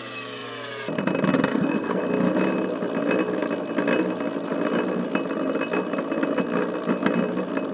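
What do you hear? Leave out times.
Restored 1930s Leland Electric variable-speed reversing motor under lever control. It first winds down with a falling whine.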